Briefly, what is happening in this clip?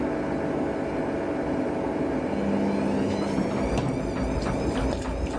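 Hoover Nextra front-load washing machine turning its drum of wet towels, the motor humming steadily.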